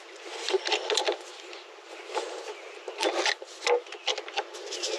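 Tongue-and-groove pliers gripping and working a radiator hose clamp: a run of sharp clicks and scrapes as the jaws bite and slip on the clamp. The loudest clicks come about a second in and around three and four seconds in.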